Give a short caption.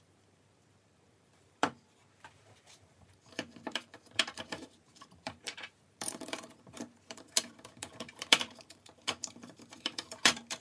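Irregular clicks, taps and light rattles of plastic and metal parts of a Makita 6222D 9.6 V drill driver being handled and fitted, as its motor and gearbox are pressed together and seated in the plastic housing.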